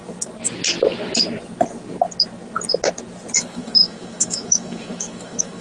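Light, irregular clicks and taps from typing on an iPad's on-screen keyboard and tapping its screen.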